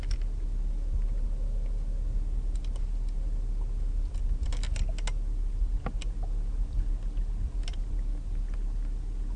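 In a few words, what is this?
trolling motor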